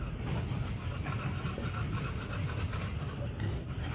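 Chongqing dog panting softly with its mouth open. Near the end come a couple of short, high chirps.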